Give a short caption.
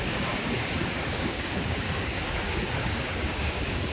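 Small waves washing onto a sandy shore, with wind buffeting the microphone as a steady low rumble; an even, unbroken wash of noise throughout.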